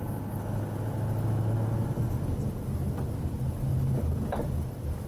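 Low engine and road drone of a car heard from inside the cabin. It swells about one and a half seconds in and again a little later, and there is one sharp click about two-thirds of the way through.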